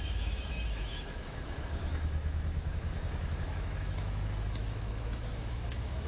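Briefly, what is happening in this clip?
Butcher's cleaver chopping into a hanging beef carcass.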